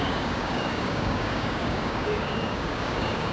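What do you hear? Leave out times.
Steady city road traffic, with cars and buses passing through a busy intersection.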